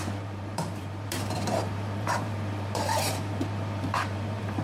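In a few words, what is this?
frying pan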